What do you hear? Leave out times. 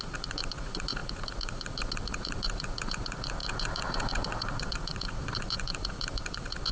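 Wind rumble on a handlebar-mounted camera on a moving scooter, with a rapid, steady ticking rattle over it.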